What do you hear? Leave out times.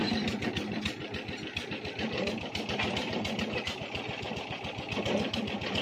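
Small engine of a traditional tubewell drilling rig running steadily, with a fast, even firing beat. It powers the rig's winch drum.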